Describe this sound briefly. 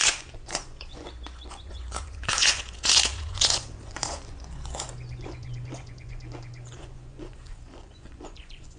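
Crunchy kerupuk cracker bitten and chewed close to the microphone.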